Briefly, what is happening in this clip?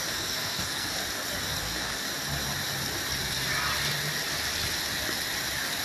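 Heavy thunderstorm downpour.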